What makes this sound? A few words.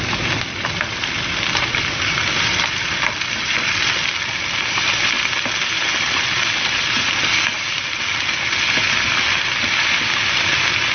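frying pan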